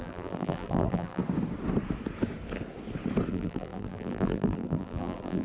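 Wind blowing across the microphone: a continuous rough rushing noise with irregular gusty peaks.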